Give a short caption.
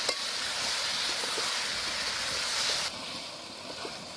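Spiced duck meat sizzling as it is fried down (kasha) in mustard oil in a wide metal kadai, with a couple of sharp clicks.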